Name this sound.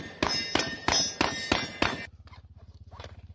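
rifle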